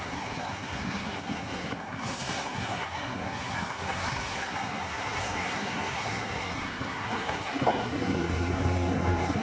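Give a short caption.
Buses manoeuvring through a bus station: their engines run steadily as they drive and pull away, under a continuous traffic rumble.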